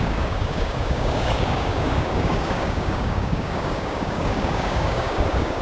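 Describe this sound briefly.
Wind rumbling on the microphone over the steady wash of sea waves.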